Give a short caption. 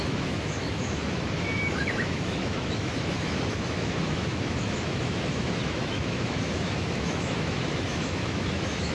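Waterfall and rapids rushing steadily, with small birds chirping faintly now and then over the water.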